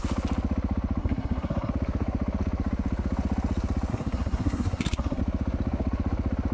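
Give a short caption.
A 450 four-stroke enduro motorcycle engine running at a steady, low pace on a rocky trail. Stones crunch under the tyres, with scattered sharp clicks of rocks being struck.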